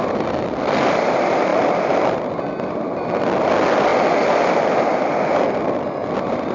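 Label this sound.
wind noise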